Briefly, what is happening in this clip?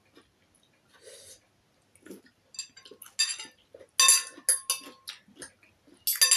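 Metal spoon and fork clinking and scraping against a ceramic bowl of noodles: many irregular sharp clinks, each with a short ring.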